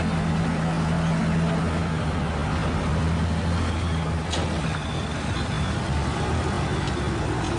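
Heavy diesel truck engine running at low, steady revs with a deep drone as the tanker pulls through mud. The drone eases a little in the second half, and there is a sharp click about four and a half seconds in.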